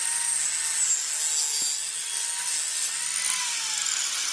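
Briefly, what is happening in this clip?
Compound miter saw cutting through a wooden board.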